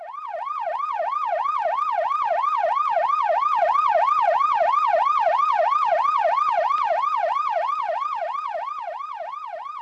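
Emergency-vehicle siren in a fast yelp, its pitch sweeping up and down about three times a second. It swells in, grows loudest midway, fades again and then cuts off suddenly near the end.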